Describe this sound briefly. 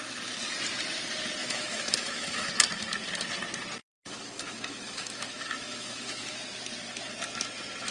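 HO-scale model tram running along its track: the small electric motor whirs while the wheels click over the rail joints.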